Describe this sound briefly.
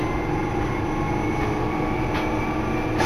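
Electric commuter train of the Seibu Kokubunji Line running, heard from inside the carriage. A steady running noise carries a faint whine that slowly rises in pitch over most of the stretch.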